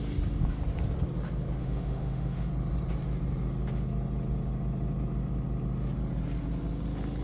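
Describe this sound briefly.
Champion 4650 inverter generator running at a steady engine hum.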